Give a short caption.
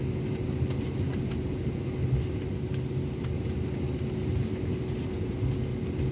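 Airliner cabin noise during taxi: a steady low rumble of the jet engines at low power with a constant hum, and scattered light knocks.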